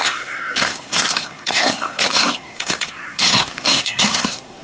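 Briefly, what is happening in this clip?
A small metal shovel digging and scraping through loose broken shale and stones, a dense run of irregular clinks and rattles of rock fragments. Some strikes ring briefly with a metallic tone.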